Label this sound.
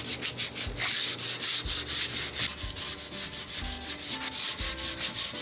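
sanding block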